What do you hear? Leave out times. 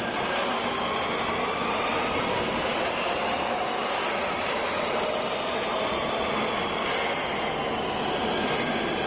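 Nuremberg U-Bahn trains in an underground station: the steady rumble and wheel noise of a metro train with the whine of its electric traction motors gliding up and down in pitch.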